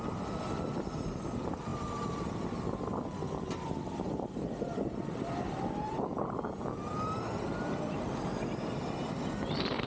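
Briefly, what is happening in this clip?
Ovaobike MCR-M electric motorcycle riding along a road, with heavy wind rush and road noise on the microphone.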